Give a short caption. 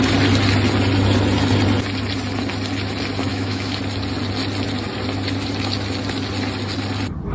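Steady hiss of a frying pan of pork and vegetables in sauce cooking on an electric hob.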